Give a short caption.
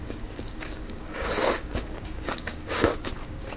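A person chewing and biting saucy food eaten with the fingers, close to the microphone: faint wet mouth sounds and small clicks, with a few louder crunchy bites.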